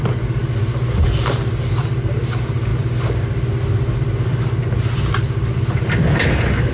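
Steady low mechanical hum, with a few light knocks and rustles as clothes are handled.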